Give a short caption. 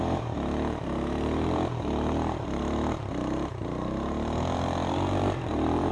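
ATV (four-wheeler) engine revving up and down over and over, its pitch climbing in short sweeps and dropping back as it pulls through the snow.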